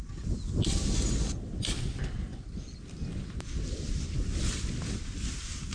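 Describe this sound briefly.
Fence pliers and wire being worked on a barbed-wire fence: sharp metallic clicks and snaps at irregular intervals, over a low rumble of wind on the microphone.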